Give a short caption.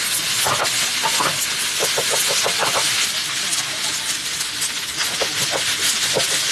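Rice frying on an electric hot plate: a steady sizzle with repeated sharp taps and scrapes of utensils against the pan.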